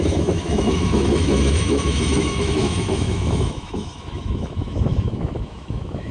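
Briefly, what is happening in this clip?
A Class 442 (Bombardier Talent 2) electric multiple unit running past close by: loud rolling noise of steel wheels on the rails, with a faint whine.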